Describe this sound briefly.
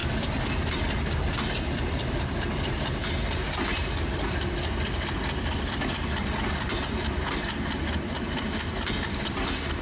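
Passenger coaches of a departing Bangladesh Railway intercity train rolling past, their wheels clicking over the rail joints above a steady low engine hum.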